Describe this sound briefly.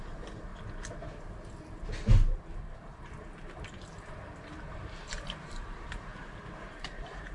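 Close-up chewing and biting of finger food, with many small wet mouth clicks and smacks.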